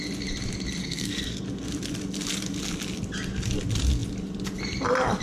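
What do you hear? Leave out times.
Light clicks and crinkles of fingers handling and opening a small plastic packet, over a steady low hum.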